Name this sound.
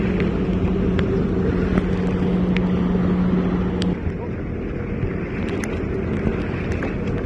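motorboat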